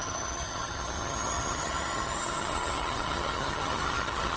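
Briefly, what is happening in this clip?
Eurocopter EC135T3 helicopter starting up.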